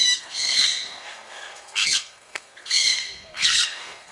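Sun conures (small orange-and-yellow parrots) squawking: about six harsh, high-pitched calls in quick succession, some short and some drawn out for close to a second.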